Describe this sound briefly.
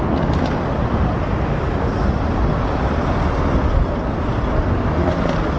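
DAF XF tractor unit's diesel engine running as the truck drives slowly past.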